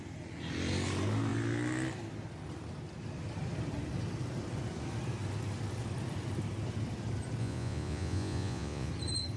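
A stream of motorcycles and scooters riding past, their small engines running in a steady hum, with one bike passing louder and rising in pitch about half a second in. A few short high chirps sound near the end.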